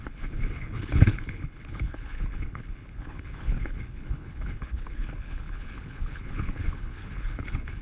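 Skis sliding and scraping over snow during a fast descent, an uneven rumbling rush with scattered knocks and one louder thump about one and a half seconds in.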